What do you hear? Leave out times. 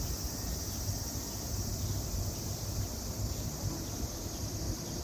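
Steady high-pitched drone of a summer cicada chorus, with a low rumble on the microphone underneath.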